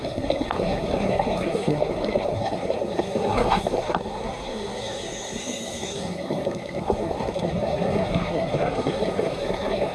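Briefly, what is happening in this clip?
Underwater scuba-dive sound through a camera housing: a steady muffled rush of water and bubbles.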